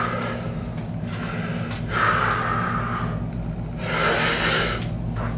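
A man breathing hard through his mouth as he strains to bend a steel bar by hand: three forceful breaths a couple of seconds apart, the first at the start, the others about two and four seconds in.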